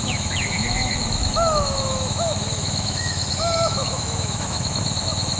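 Forest ambience: insects buzzing in a steady, high, pulsing drone, with several short whistled bird calls over a low rumble.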